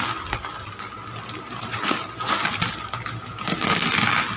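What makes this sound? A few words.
plastic packaging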